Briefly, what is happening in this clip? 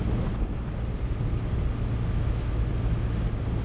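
Touring motorcycle riding at a steady cruising speed: engine running evenly under wind rushing over the microphone.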